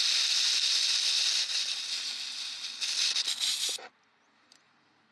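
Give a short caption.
Aerosol can spraying into a riding mower engine's open air intake to help a hard-starting engine fire.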